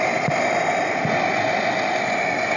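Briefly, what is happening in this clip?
Steady rushing of river water.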